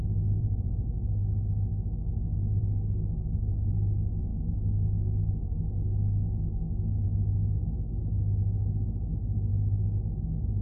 Nørgårdvej, Struer, Danmark - Drone sound
Drone sound recorded with Lome Geofone, placed outside on a large contanier (placed on the beach) with an activ pump inside. Øivind Weingaarde.